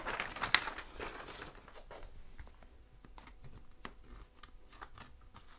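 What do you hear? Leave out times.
Rustling and crinkling of the protective release paper on a diamond painting canvas as it is handled and smoothed by hand, with scattered small taps and clicks.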